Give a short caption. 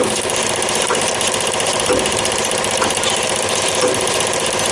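Film projector running.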